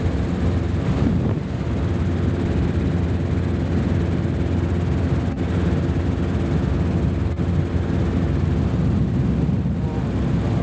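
Helicopter engine and rotor droning steadily, heard from inside the cabin.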